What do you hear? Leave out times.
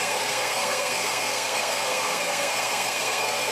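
Horizontal metal-cutting band saw cutting through 2-inch, 3/16-inch-thick steel angle iron. It runs loud and steady, with a few steady high tones over the cutting noise.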